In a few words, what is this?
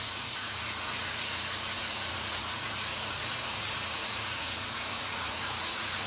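machine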